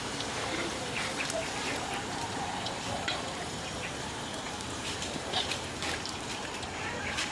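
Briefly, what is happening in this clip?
Hot oil sizzling and bubbling steadily in a wok as strips of food deep-fry, with a few sharp clicks of metal tongs against the wok.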